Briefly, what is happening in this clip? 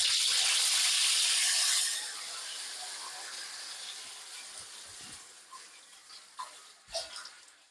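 A whole tilapia (jilebi fish) frying in hot oil.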